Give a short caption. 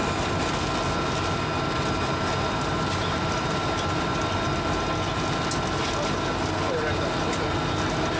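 Inside the cab of a moving EMD SD40-2 diesel locomotive: a steady engine drone with a whine, under wheel-on-rail rumble and scattered cab rattles and clicks.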